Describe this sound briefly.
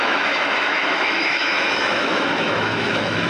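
Transall C-160's two Rolls-Royce Tyne turboprop engines and propellers running loud, first as the aircraft passes low over the runway.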